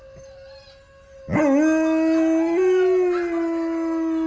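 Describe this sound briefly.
A dog howling in long, steady howls.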